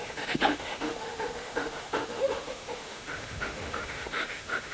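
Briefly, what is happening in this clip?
A German Shepherd dog panting.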